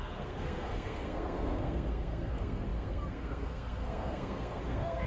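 The steady roar of the Horseshoe Falls and its spray, with wind buffeting the microphone aboard a tour boat at the foot of the falls. Passengers' voices and shouts rise over it near the end.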